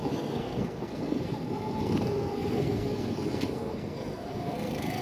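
Go-kart engine running steadily as the kart drives around the track, a continuous drone with its pitch drifting slightly.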